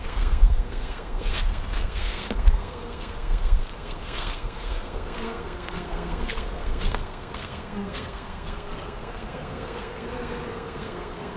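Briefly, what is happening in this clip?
Honey bees buzzing around an open hive, a steady hum that wavers slightly in pitch.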